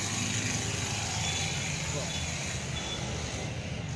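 Steady din of a busy street: traffic noise with distant voices, and no single sound standing out.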